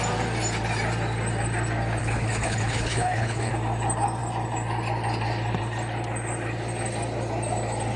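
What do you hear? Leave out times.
Komatsu D20P bulldozer's diesel engine running steadily, a constant low hum with no change in pitch.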